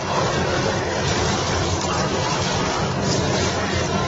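Low steady background noise with faint soft rustling of a hand squeezing and mixing crumbly rice flour dough in a plastic bowl.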